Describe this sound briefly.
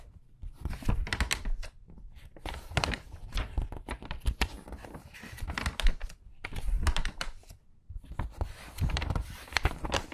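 Crinkly magazine pages turned by hand in quick succession: crackling, rustling paper that goes on in runs with a few short pauses.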